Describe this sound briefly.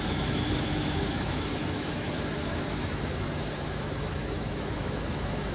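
Plastic film pelletizing line running.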